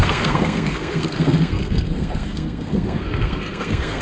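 Wind buffeting the microphone, a gusty low rumble over open water.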